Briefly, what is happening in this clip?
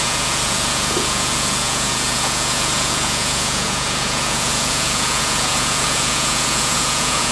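Timberking B-20 portable sawmill's engine running steadily.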